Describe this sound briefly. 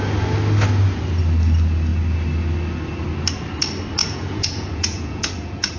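Small sledgehammer driving an 8-inch galvanized spike through artificial turf to pin its edge.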